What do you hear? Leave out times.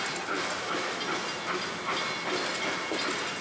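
A narrow-gauge steam train's wooden carriages rolling slowly past, the wheels clicking steadily over the rail joints, with a steady hiss of steam. The sound grows louder as the train draws near.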